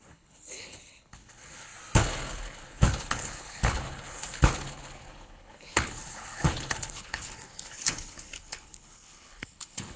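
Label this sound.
bamboo pole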